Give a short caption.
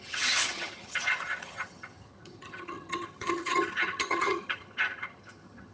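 Light metal clicks and clinks as a bolt is worked against the steel mounting brackets of a pair of aftermarket disc horns.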